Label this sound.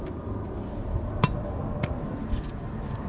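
oil funnel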